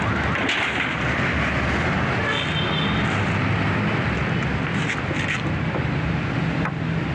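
Road traffic passing close by: a vehicle engine's steady low hum, with tyre noise swelling about a second in and fading by about three seconds. A few sharp knocks stand out now and then.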